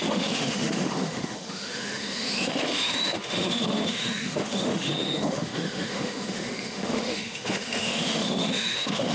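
Radio-controlled monster trucks racing on dirt: the high whine of their electric motors and gearing rises and falls several times as they speed up and slow, over a rough rumble with scattered knocks from the tyres on the track.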